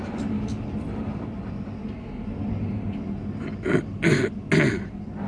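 Steady low hum of a vehicle creeping along, heard from inside its cabin. About four seconds in, a person coughs three times, loudly.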